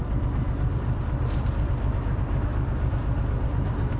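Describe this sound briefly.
Steady low drone of a motorized bangka's engine running while the boat is underway.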